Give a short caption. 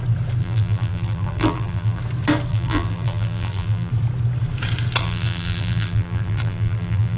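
Battered bluegill frying in an electric deep fryer, the hot oil bubbling and sizzling steadily.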